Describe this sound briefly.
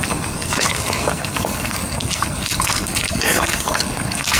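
Hands sloshing and splashing through shallow muddy water and squelching in the mud while grabbing at eel-like fish: irregular wet splashes and slaps.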